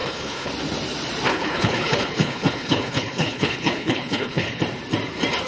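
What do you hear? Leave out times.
Excavator-mounted hydraulic breaker hammering concrete in rapid, continuous blows.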